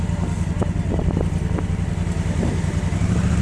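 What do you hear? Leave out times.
Motorcycle engine idling steadily, heard from the rider's seat.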